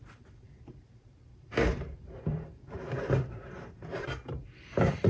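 Knocks and clunks of a Pro Boat Veles 29 RC catamaran hull being set onto and shifted about on a metal RC boat trailer: one sharp knock about one and a half seconds in, a run of smaller clunks, then two sharp knocks close together near the end.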